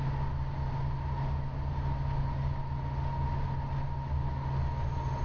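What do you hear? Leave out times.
Diesel locomotive running at speed, heard from its cab: a steady low engine drone with a steady high whine above it, over the rumble of the wheels on the track.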